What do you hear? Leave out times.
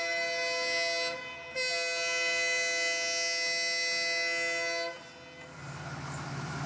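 WDP4D diesel locomotive blowing its horn in two long blasts.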